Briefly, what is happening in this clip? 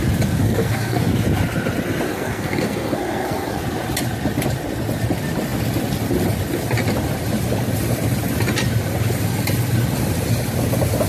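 Loaded sugarcane lori wagons rolling past on narrow-gauge rails: a steady low rumble with a few sharp metallic clanks scattered through it.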